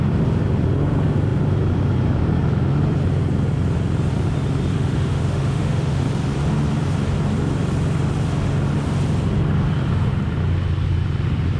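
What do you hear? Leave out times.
Jet ski running steadily at speed: a constant engine drone over the rush of water and spray against the hull.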